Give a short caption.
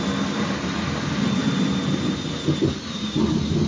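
DeWalt 20V cordless drill driving a 6-inch hole saw in reverse through 5/8-inch ceiling drywall inside a silicone dust bowl: a steady high motor whine over grinding.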